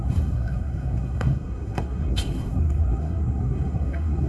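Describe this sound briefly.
Close-up eating of fried chicken and lumpia with the hands: bites, crunching and chewing.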